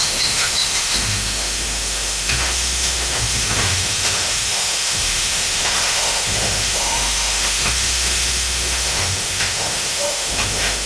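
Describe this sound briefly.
Vegetables sizzling steadily as they sauté in butter and oil in a frying pan. A utensil scrapes and taps against the pan in irregular clicks as they are stirred.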